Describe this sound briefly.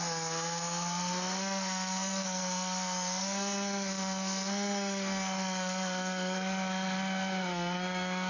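Kawashima two-stroke chainsaw running at high revs while cutting into a tree stump.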